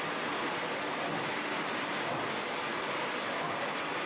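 Plastic bag-making machinery running: a steady, even hiss-like machine noise with a few faint steady tones and no distinct strokes.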